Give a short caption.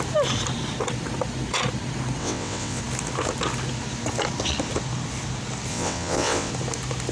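Hands handling a plastic toy truck in its cardboard display box: scattered clicks and knocks of hard plastic.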